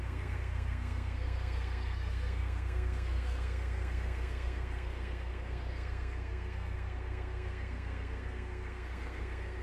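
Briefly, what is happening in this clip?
Narrowboat's diesel engine running steadily at low revs inside a brick canal tunnel, a continuous low hum.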